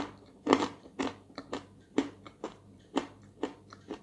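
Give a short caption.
Close-up crunching and chewing of dry edible chalk bitten from a block.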